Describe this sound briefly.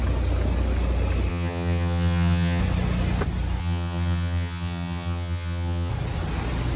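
Semi truck's diesel engine running steadily.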